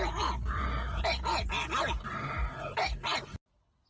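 Pug barking and giving drawn-out calls that rise and fall in pitch, loud and continuous, then cut off suddenly near the end.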